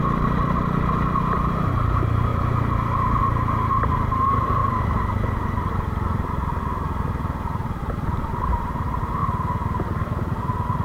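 Motorcycle engine running while riding, its note stepping down about one and a half seconds in and growing quieter through the second half as the bike slows.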